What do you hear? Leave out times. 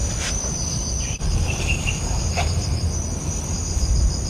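Insects chirring steadily in the vegetation, a high pulsing drone.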